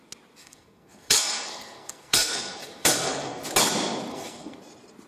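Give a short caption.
Steel longswords striking in full-contact armoured sword fighting.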